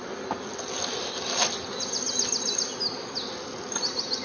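Honeybees buzzing steadily over the open frames of a small queenless mating nuc. There is a light knock about one and a half seconds in, and a few quick high chirps around the middle and near the end.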